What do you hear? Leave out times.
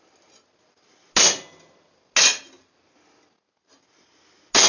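Hand hammer forging red-hot flat steel bar on an anvil: a few scattered metal clangs first.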